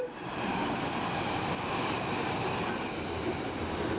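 Freight train passing close by: the tail end of the locomotive's horn blast right at the start, then the steady rolling noise of the locomotive and container wagons going past on the rails.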